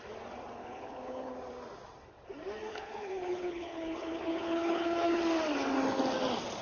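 Electric RC speedboat's motor whining as the boat runs across the water. The whine fades about one and a half seconds in, picks up again and holds steady, drops in pitch around five and a half seconds in, then comes back louder near the end.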